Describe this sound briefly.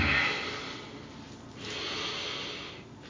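A man sniffing deeply through his nose in long draws.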